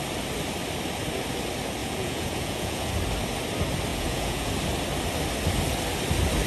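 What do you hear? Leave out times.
Ground fountain firework spraying sparks with a steady rushing hiss that grows a little louder.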